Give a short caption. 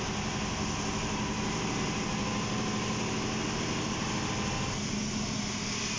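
Inside the cabin of a 2003 MAN NL263 low-floor city bus: its MAN D2866LUH23 straight-six diesel idles.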